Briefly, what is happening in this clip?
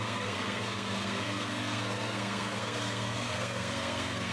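Farmall H tractor's four-cylinder engine running steadily under load as it pulls a weight-transfer sled down the track, its pitch wavering only slightly.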